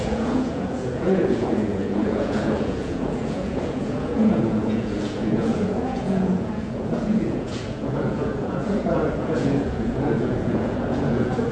Office ambience
An open office building with sounds of people walking, talking and working with office materials.